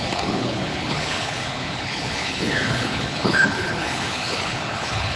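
Electric 1/10 RC buggies, among them a Team Associated B6, racing around the track: the whine of their electric motors rising and falling as they accelerate and brake, over a steady hum of wheel noise. A short high beep sounds about three and a half seconds in.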